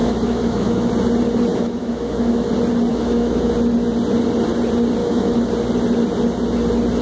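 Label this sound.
machine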